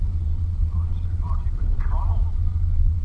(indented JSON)
{
  "title": "Glenshire, York, UK - Motorcycle Wheelie World Championship 2018 ...",
  "date": "2018-08-18 14:00:00",
  "description": "Motorcycle Wheelie World Championship 2018 ... Elvington ... Standing start 1 mile ... open lavalier mics clipped to sandwich box ... very blustery conditions ... positioned just back of the timing line finish ... all sorts of background noise ...",
  "latitude": "53.93",
  "longitude": "-0.98",
  "altitude": "16",
  "timezone": "Europe/London"
}